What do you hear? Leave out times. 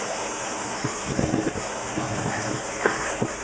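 Strong wind gusting over the microphone.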